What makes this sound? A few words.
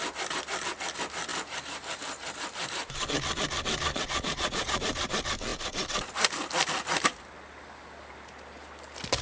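hand saw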